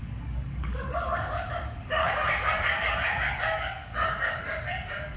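An animal calling, drawn out: one call starts about half a second in and grows louder, and a second follows after a short break about three and a half seconds in.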